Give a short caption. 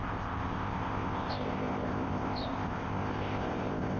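Steady outdoor background noise with a low rumble, as of distant traffic.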